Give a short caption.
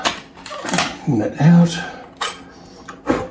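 The spindle motor of a home-built CNC router running steadily with a low hum as the next hole is milled in an aluminium part.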